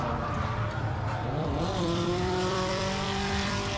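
A car engine revving, rising in pitch about halfway through and then held at a steady high rev.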